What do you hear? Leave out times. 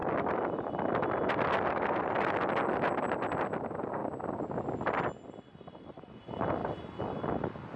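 Outdoor city noise heard from a rooftop.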